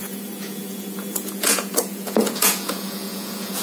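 A Philips portable cassette recorder being loaded and started: about halfway through come four sharp mechanical clicks and clunks as the cassette door shuts on the tape and the play key goes down. A low steady electrical hum runs underneath.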